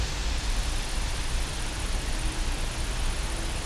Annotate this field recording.
soundscape at abandoned fountain